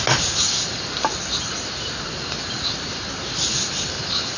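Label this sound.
knocking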